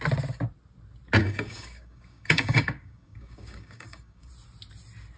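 Handling noise from dollhouse kit parts moved about on a wooden tabletop: three short clattering knocks about half a second, a second and a half, and nearly two and a half seconds in.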